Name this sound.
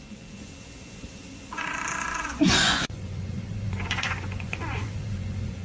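cat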